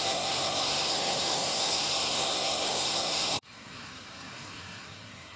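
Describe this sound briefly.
Handheld electric paddle mixer running steadily at full speed, whipping foam into cement slurry for cellular concrete, with a constant whine.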